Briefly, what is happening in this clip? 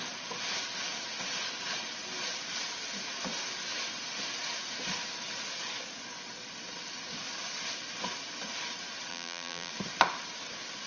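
Chicken pieces, sliced jalapeños and ginger sizzling in a nonstick frying pan.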